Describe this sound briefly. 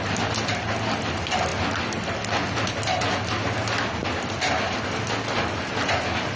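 Steady rain falling on leaves and the ground, many separate drops ticking through an even hiss.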